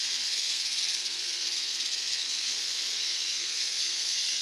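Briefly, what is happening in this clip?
Steel wheels of a crude-oil tank-car train rolling past on the rails: a steady, loud hiss that holds unbroken with no clear beats.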